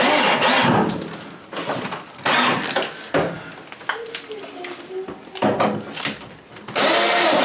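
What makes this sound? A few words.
power drill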